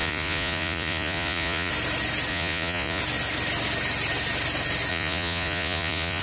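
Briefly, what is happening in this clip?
Car engine idling steadily just after a cold start, heard up close in the open engine bay, with a steady high-pitched whine over the low engine hum.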